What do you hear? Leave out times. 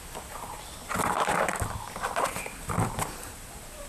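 Packaging and a selfie stick being handled during unboxing: cardboard and plastic rustling and crinkling, with scattered clicks and knocks.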